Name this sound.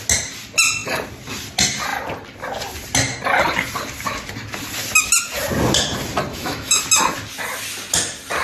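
squeaky toy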